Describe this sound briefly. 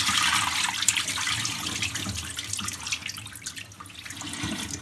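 Water sloshing and splashing as live yellow eels are rinsed by hand in a stainless-steel basin, with water pouring out into a steel sink as the basin is tipped.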